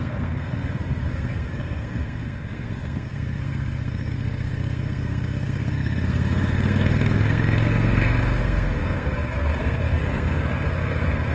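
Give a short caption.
Harley-Davidson V-twin engine running under the rider at a steady cruise, heard from a camera mounted on the motorcycle.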